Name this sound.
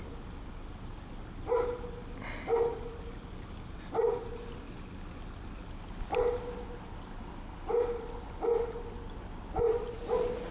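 barking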